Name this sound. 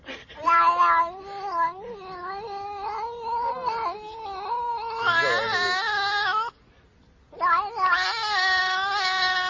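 cat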